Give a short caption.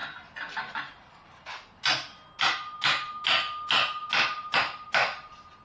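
Repeated sharp metal-on-metal strikes on the catalytic converter section of a Chrysler 300S exhaust pipe, a steel bar knocking out the converter's core to gut it. Each hit leaves the pipe ringing with a steady tone.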